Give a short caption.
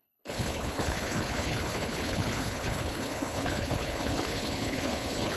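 Cordless impact driver on the flywheel nut of a seized Tecumseh lawnmower engine, trying to spin it over.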